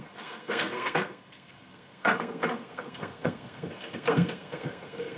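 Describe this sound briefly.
Hard plastic LEGO parts clicking and knocking as the separate floor and roof modules of a LEGO building are handled, set down on each other and pressed together: a couple of dozen sharp, irregular clicks.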